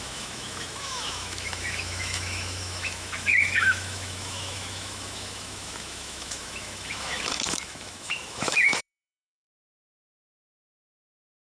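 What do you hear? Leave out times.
Wild birds chirping outdoors.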